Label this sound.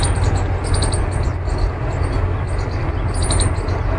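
train horn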